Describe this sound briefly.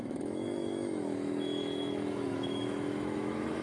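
Motorcycle engine running as the bike rides through traffic.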